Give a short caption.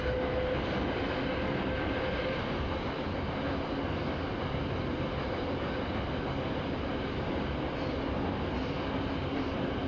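Vintage Moscow metro car running through the tunnel, heard from inside the carriage: a steady rumble of wheels and running gear with a faint clickety-clack.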